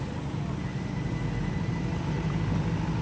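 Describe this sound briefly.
Engine of a parked Mitsubishi van idling with a steady low hum, growing slowly louder as it is approached.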